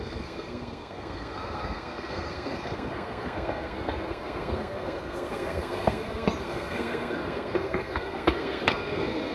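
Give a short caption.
Interurban tram running along its track: a steady rumble of wheels on rail, with scattered sharp clicks and clatter from the wheels over rail joints.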